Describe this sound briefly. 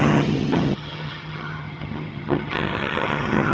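Steam locomotive working slowly.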